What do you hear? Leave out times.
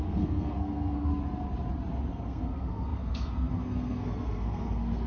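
MRT train running on the Kajang line, heard from inside the carriage.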